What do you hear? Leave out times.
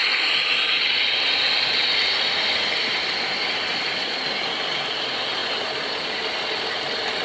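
O gauge model train running on a garden railway, its metal wheels giving a steady rolling hiss on the rails that slowly fades as it moves away.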